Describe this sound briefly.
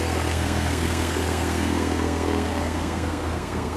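Propeller aircraft's piston engine running steadily.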